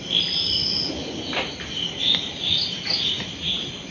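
Crickets chirping faintly at night: a short high trill about half a second in, then short high chirps repeating every few tenths of a second, with a couple of faint ticks.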